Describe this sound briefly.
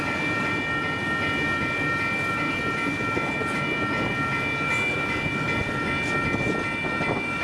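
Double-stack intermodal freight cars rolling past, with steel wheels rumbling and clacking over the rail joints. A steady, high ringing tone of several pitches sounds over it.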